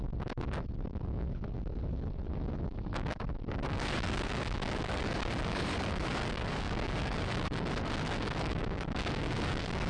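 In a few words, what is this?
wind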